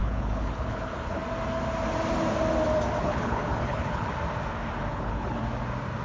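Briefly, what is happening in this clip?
Highway traffic passing: heavy trucks and cars going by, engines and tyre noise swelling and fading.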